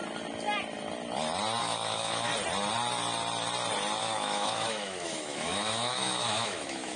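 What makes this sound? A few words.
chainsaw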